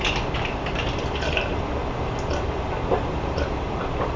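A person drinking from a plastic tumbler: faint sips, swallows and cup handling over a low steady room hum.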